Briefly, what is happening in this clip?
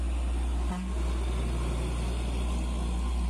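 Heavily loaded Hino 500 trucks' diesel engines labouring slowly up a grade: a deep, steady engine drone grows louder as the first truck approaches and passes, fades away.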